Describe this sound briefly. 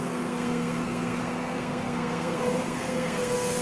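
Komatsu PC228US-11 excavator's diesel engine running with a steady hum as the machine works its arm.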